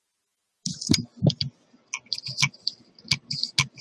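Emergency preparedness kit bag being handled up close: irregular clicks, rustles and knocks that begin about a second in.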